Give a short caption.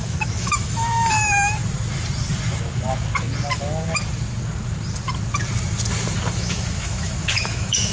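Infant long-tailed macaque crying for milk.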